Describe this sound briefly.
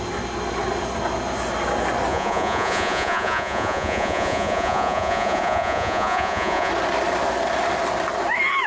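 Skateboard wheels rolling down a concrete slope under seated riders: a steady rumble with occasional sharp clacks.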